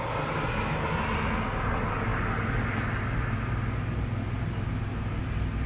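Steady background engine rumble, like distant traffic or a passing aircraft, with a hiss that eases over the first few seconds. Two faint, short, very high chirps sound near 2 s and 5 s, and there is a single small click about halfway.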